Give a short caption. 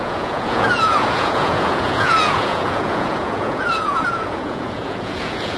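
Surf washing steadily on a shore, swelling and easing.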